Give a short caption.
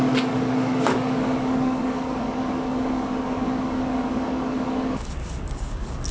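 Traeger pellet grill's fan running with a steady hum.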